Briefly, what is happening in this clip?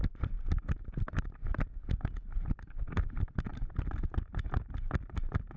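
Handling noise from a GoPro strapped to a running greyhound's harness: rapid knocks and rubbing with the dog's strides, over wind buffeting the microphone. The dog's feet splash through shallow water on wet sand.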